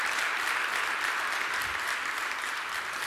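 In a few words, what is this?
applause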